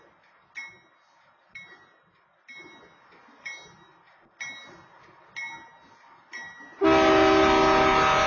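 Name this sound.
train horn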